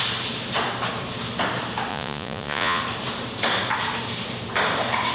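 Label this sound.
ping pong ball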